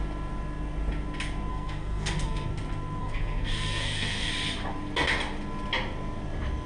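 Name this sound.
workshop hum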